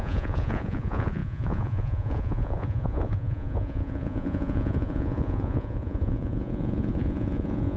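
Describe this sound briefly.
Vespa PX80 scooter's two-stroke single-cylinder engine, fitted with a DR 136 cc Krüger cylinder kit, running on the move with wind buffeting the microphone.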